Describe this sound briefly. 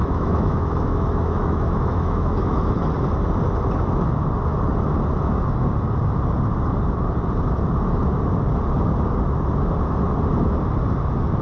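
Motorcycle riding through city traffic: the bike's engine running steadily under road and wind noise.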